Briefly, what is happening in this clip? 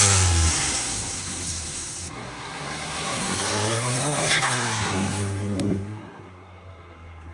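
Seat Leon Cupra engine revving hard through an aftermarket exhaust with a remote-controlled bypass valve.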